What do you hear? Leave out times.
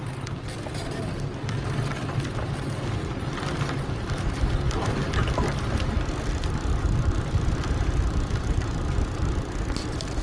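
KhVZ Start Shosse road bicycle rolling over asphalt: a steady rolling noise from the tyres and drivetrain.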